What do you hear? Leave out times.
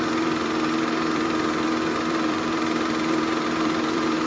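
Chinon 2000GL dual-gauge cine film projector running a film: a steady, even mechanical hum from its motor and film mechanism.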